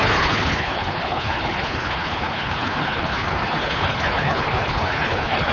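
Street traffic noise from buses and cars standing close by: a steady low engine rumble under an even hiss.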